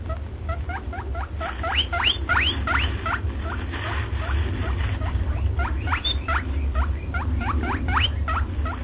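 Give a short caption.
A small animal squeaking.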